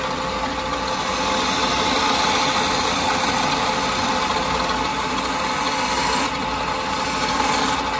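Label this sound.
wood lathe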